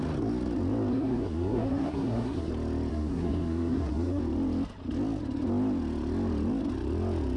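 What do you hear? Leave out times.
Dirt bike engine working hard up a steep, rough trail, its revs rising and falling constantly as the throttle is worked. The power drops off briefly a few times.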